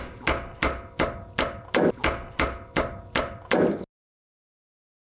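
A hammer striking metal about ten times, roughly three blows a second, each with a short metallic ring, as the leaking seal behind the drive-shaft flange is knocked out. The sound cuts off abruptly about four seconds in.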